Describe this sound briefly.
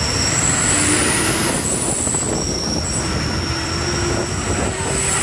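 Ashok Leyland bus's diesel engine running under way with heavy road rumble.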